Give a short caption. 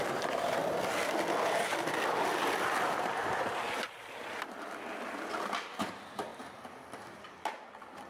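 Skateboard wheels rolling on concrete, with many sharp cracks of the tail popping and the board and trucks landing and slapping the ground.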